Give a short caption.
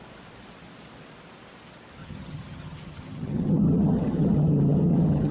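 Steady rain falling during a thunderstorm.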